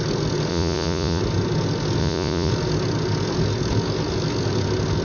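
Steady low engine drone of motor vehicles, running evenly without a break.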